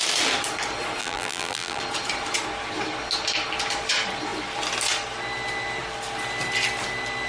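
A sharp click, then a scraping noise lasting about half a second. After that come scattered light clicks and taps as the metal-framed LCD panel and its circuit board are handled, over a faint steady hum.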